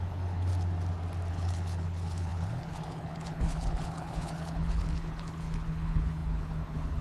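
A steady low mechanical hum. Its deepest part stops about two and a half seconds in and a higher drone carries on, with low rumbles and faint crinkling of a plastic bag being handled.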